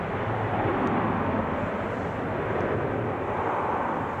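Boeing 737-800's CFM56-7B jet engines running as the airliner rolls out along a wet runway after landing: a steady rush of jet noise that swells slightly twice.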